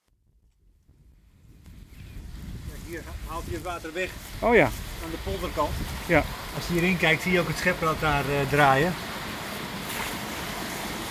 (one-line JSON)
{"title": "het malen aan de polderzijde", "date": "2011-07-09 16:20:00", "description": "geluid van het scheprad\nsound of the scoop rad", "latitude": "52.15", "longitude": "4.44", "altitude": "1", "timezone": "Europe/Amsterdam"}